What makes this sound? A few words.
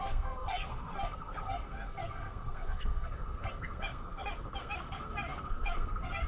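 birds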